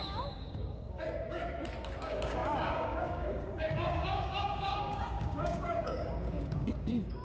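A basketball bouncing on a gym's hardwood floor during play, under indistinct voices and calls from spectators and players in the hall.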